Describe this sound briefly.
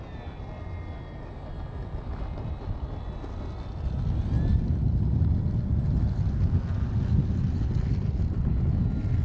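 E-flite Apprentice RC trainer plane's brushless electric motor and propeller whining overhead, the pitch swelling and fading and gliding as the plane passes and the throttle changes.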